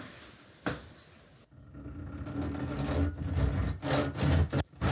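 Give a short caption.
Handsaw rasping through a wooden part clamped in a vise, stroke after stroke, as it is trimmed down bit by bit to fit.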